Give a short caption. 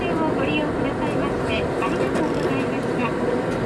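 Commuter train running, heard from inside a crowded car, with a voice speaking Japanese over the steady running noise.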